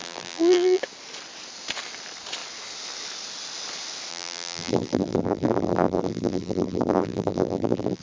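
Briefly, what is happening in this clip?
A hand swishing a stone arrowhead in shallow river water to rinse it.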